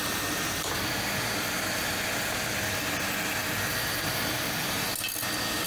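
Small metal tools clinking: one sharp click about a second in and a short rattle of clicks about five seconds in, over a steady airflow hiss.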